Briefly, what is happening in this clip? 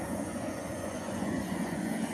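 Gas torch burning steadily as it singes a pig's hide.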